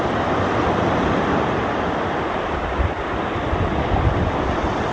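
Ocean surf breaking and washing up onto a sandy beach: a steady rushing wash of water with no pause, swelling slightly toward the middle.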